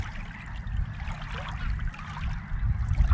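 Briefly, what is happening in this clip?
Choppy lake water lapping and splashing against an inflatable kayak, under a low, uneven rumble of wind buffeting the microphone. Waterfowl call now and then in the background.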